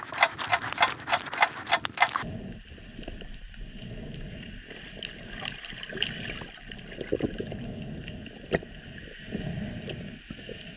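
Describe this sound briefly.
Underwater water noise with gurgling and scattered knocks during a freedive.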